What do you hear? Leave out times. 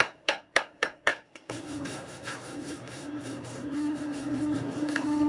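Bark being knocked and scraped off a log with a hand tool.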